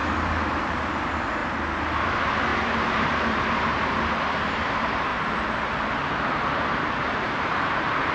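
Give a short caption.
A car driving off down a road: a low engine hum over a steady wash of outdoor noise.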